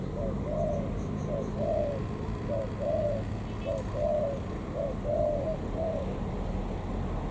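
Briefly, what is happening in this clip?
Spotted dove cooing.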